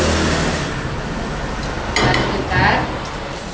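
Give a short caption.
A spatula stirring macaroni in a frying pan on a gas stove while the food sizzles.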